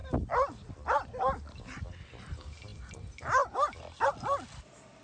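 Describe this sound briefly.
A dog barking excitedly, about eight short barks in quick pairs and groups, over a low rumble.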